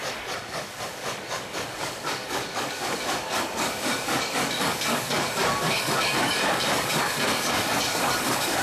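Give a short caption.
A train running on rails.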